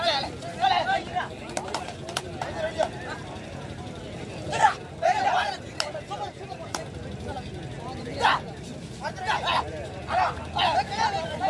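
Short, irregular bursts of men shouting and calling from kabaddi players and spectators, with a few sharp knocks, over a steady low hum.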